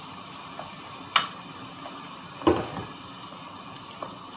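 Wooden spoon stirring chunks of meat and onion in a stainless steel pot, knocking against the pot a few times, the loudest knock just past halfway, over a low steady sizzle of the food frying in oil.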